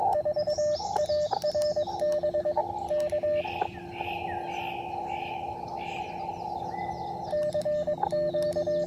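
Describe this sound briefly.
Elecraft KX2 transceiver's CW sidetone: a single steady mid-pitched tone keyed on and off in Morse code characters.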